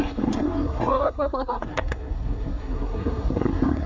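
Suzuki DR-Z400SM's single-cylinder four-stroke engine running steadily while the bike is held in a wheelie. About a second in, a short wavering whoop rises over the engine, and a sharp click comes at about two seconds.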